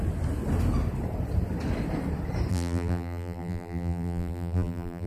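Outdoor city street ambience: a steady, uneven low rumble of traffic and wind on the microphone.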